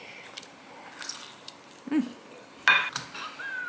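Light clinks and a sharper clatter about three seconds in from a small plate being handled at the table, with a soft closed-mouth "mm" about two seconds in. Near the end comes a short falling whine as a toddler's runny nose is wiped with a tissue.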